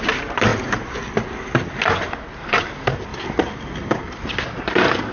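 Skateboard on concrete: wheels rolling with scattered clacks and knocks, the board popping up onto a concrete ledge and the truck grinding along it, then a loud slap of the board landing about five seconds in.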